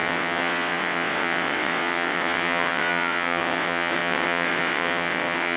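Loud, steady rush of churning white water, foaming and turbulent.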